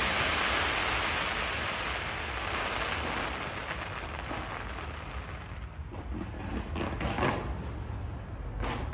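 Fireworks going off in quick succession: a dense, continuous crackle over a low rumble of shell bursts, with a few separate bangs in the second half.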